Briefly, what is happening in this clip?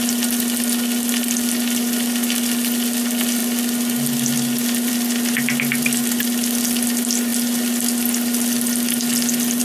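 Skinless longganisa sausages sizzling steadily as they fry in oil in a nonstick pan, with a steady low hum underneath.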